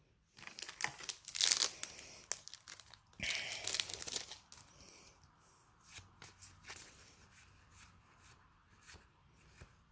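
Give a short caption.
A foil booster-pack wrapper being torn and crinkled, and trading cards being slid and flipped by hand.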